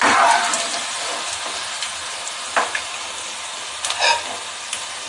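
Oil sizzling steadily as chow pakoras shallow-fry in a pan, with a few knocks and scrapes of a slotted metal spatula as the done fritters are lifted out. There is a sharp tap just under two and a half seconds in and a short scrape about three and a half seconds in.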